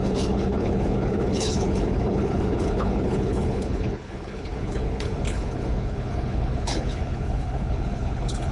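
Helicopter engine and rotor drone heard from inside the cabin: a loud, steady hum with a low fixed tone, dipping briefly about three and a half seconds in. A few light clicks of spoons on plates and bowls sound over it.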